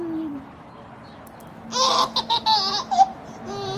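A one-year-old child laughing. A short falling vocal sound comes first; about two seconds in, a loud burst of choppy, high-pitched giggles lasts just over a second; another short vocal sound begins near the end.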